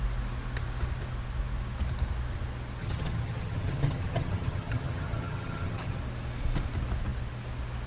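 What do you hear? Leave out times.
Computer keyboard typing: faint keystrokes in short, irregular bursts with pauses between them, over a steady low hum.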